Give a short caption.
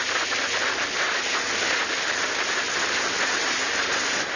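Steady road and wind noise from a vehicle driving at highway speed, with a faint low engine hum underneath and scattered small clicks.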